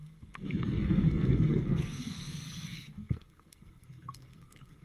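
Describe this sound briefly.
Scuba diver breathing through a regulator underwater: a short hiss on each inhale.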